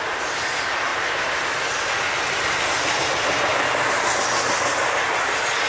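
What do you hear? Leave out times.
Double-stack intermodal freight train's well cars rolling past.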